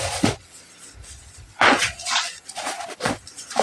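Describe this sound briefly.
Scattered light knocks and clatter of household handling in a small room.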